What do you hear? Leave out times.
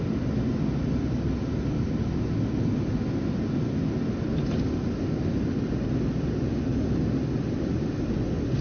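Steady road and engine noise from inside a moving car's cabin: an even low rumble of tyres and engine with no changes in speed.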